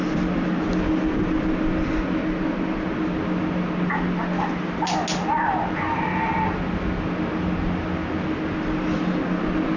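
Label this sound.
fox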